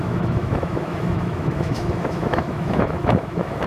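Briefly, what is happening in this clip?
Steady low drone of a ferry's engines.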